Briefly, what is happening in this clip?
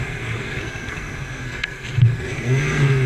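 Snowmobile engine heard from the rider's seat while riding, its pitch rising and falling several times as the throttle opens and eases.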